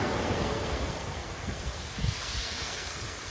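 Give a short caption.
Ocean surf breaking on a sandy beach.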